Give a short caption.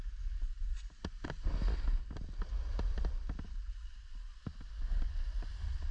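Riding down a ski run: an edge hiss and scrape on snow that swells and fades with the turns, over a steady low wind rumble on the microphone, with scattered sharp clicks and knocks.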